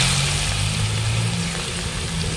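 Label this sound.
frying onion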